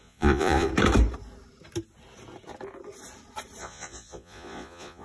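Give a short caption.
Kitchen clatter of a glass coffee carafe and a mug.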